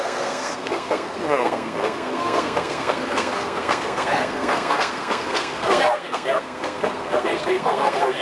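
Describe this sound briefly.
Steam-hauled passenger train running, heard from an open coach: steady rumble and clatter of wheels on rail with a steady high squealing tone on the curve.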